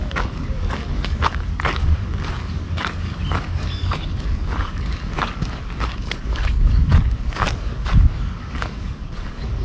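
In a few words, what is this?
footsteps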